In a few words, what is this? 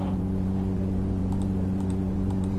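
keyboard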